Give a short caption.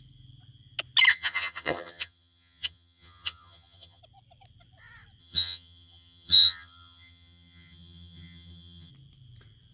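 Grey francolin calling: single sharp notes here and there.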